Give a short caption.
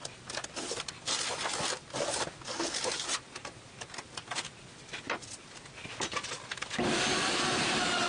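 Wood router running with a steady high whine while it cuts a dense ipe hardwood hoop.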